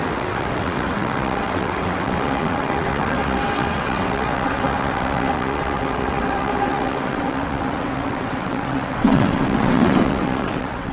rence people mover station, downtown detroit
MI, USA